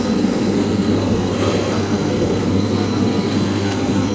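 Steady low machinery hum that does not change, with a faint high whine above it.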